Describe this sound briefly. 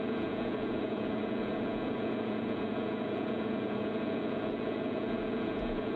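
Sound-fitted Hattons OO gauge Class 66 model locomotive playing its recorded diesel engine sound through its onboard speaker: a steady, unchanging engine drone as the model moves slowly along the track.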